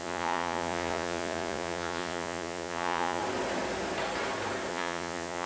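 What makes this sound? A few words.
rowing machine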